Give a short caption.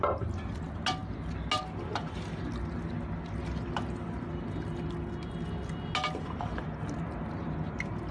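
A spoon stirring spinach and chicken in a metal pot, clinking and knocking against the pot with brief metallic ringing.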